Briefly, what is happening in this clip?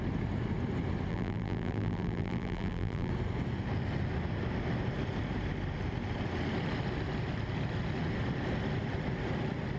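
Nanchang CJ-6's nine-cylinder radial engine and propeller running steadily in cruise flight, heard inside the cockpit as a constant loud drone.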